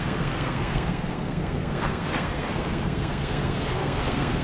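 Sailboat's inboard engine running steadily under way on a test run after a new thermostat was fitted, with water rushing past the hull and wind on the microphone. The level stays even, with no sudden sounds.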